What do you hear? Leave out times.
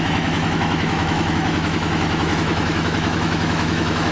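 An engine running steadily at idle, an even low drone that neither rises nor falls.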